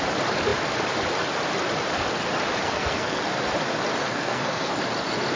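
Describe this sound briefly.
Muddy floodwater rushing fast across a flooded path, a steady loud rushing.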